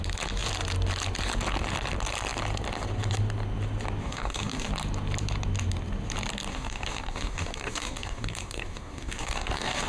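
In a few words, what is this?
plastic bag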